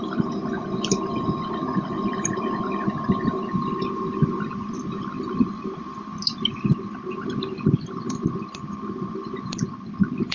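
Close-up chewing of fried breaded snacks (fish fingers and chicken cutlets): irregular crunches and mouth clicks, more frequent in the second half, over a steady low hum.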